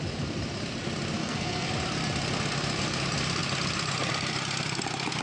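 Miniature railway train approaching and passing: a steady running rumble that grows slowly louder, with a quick run of clicks from the wheels near the end as the locomotive draws level.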